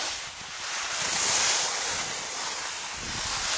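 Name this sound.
skis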